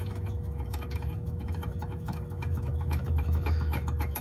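Ratchet clicking in quick irregular runs as loosened E12 external-Torx bolts are backed out of the driveshaft-to-differential flange, with the clicks coming thicker near the end, over a steady low hum.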